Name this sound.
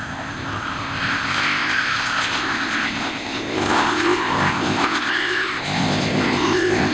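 dirt bike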